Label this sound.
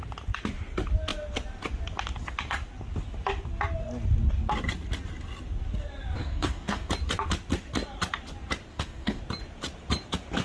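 concrete rodding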